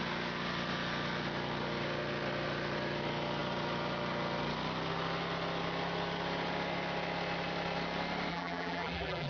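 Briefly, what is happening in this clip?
Small OHV gas engine driving a Harbor Freight #45416 generator head, running steadily during a load test.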